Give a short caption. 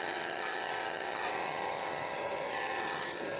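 Electric dog grooming clippers running steadily while clipping a dog's coat, a constant motor buzz that rises and dips a little in loudness as the blade works.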